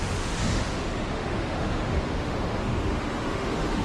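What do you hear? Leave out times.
Steady rushing noise of a tall waterfall, the water dropping about 50 metres into its pool.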